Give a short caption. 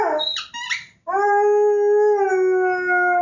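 Young Airedale terrier howling, or 'singing', with a squeaky ball in its mouth.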